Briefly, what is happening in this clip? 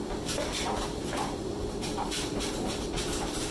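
A spoon scraping and tapping as it works thick soap batter into a loaf mold: faint irregular clicks and soft scrapes over a steady low hum.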